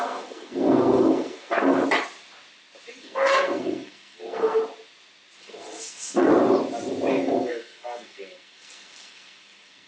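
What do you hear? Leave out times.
A young child's voice in a run of loud, short vocal bursts with quieter gaps between them.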